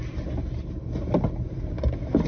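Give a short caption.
Low steady rumble of a parked car's idling engine heard from inside the cabin, with a few short clicks.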